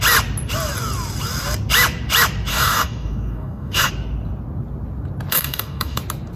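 Makita 18V cordless drill's keyless chuck being tightened by hand on a 1/4-inch drill bit: a run of short ratcheting clicks in several bursts, with a few more clicks about five and a half seconds in.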